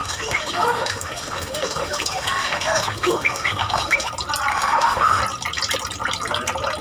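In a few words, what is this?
bulbul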